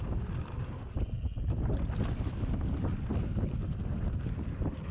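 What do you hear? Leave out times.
Wind buffeting the microphone of a mountain bike descending a dirt downhill track at speed, with tyres rumbling over the ground and a few sharp knocks as the bike hits bumps.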